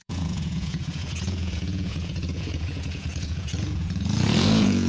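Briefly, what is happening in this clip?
Motorcycle engine running through an RJM racing exhaust freshly repacked with glass wool.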